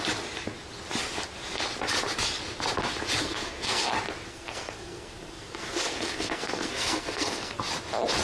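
Paper rustling and crinkling in irregular swipes as a baby's hands bat at it, mixed with the soft rustle of his sleeper against the pad. The swiping comes in two spells with a short pause in the middle.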